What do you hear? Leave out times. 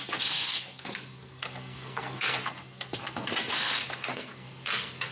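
Perfume filling and crimping machine running.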